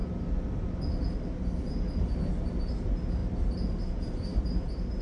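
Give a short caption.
Pittsburgh light-rail train heard from inside the car.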